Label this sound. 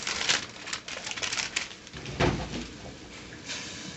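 stirring pan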